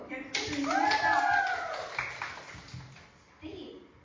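A small group clapping, starting suddenly about half a second in and dying away over about two seconds, with a high excited voice calling out over it.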